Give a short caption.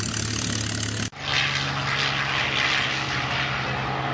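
Propeller aircraft engines in three shots joined by sudden cuts. First, a P-51D Mustang's Packard Merlin V-12 runs steadily on the ground.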